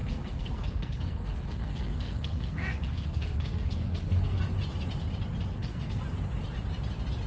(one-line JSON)
{"title": "大安森林公園, Da'an District, Taiwan - Bird calls", "date": "2015-06-28 19:41:00", "description": "Bird calls, in the Park, Traffic noise\nZoom H2n MS+XY", "latitude": "25.03", "longitude": "121.54", "altitude": "13", "timezone": "Asia/Taipei"}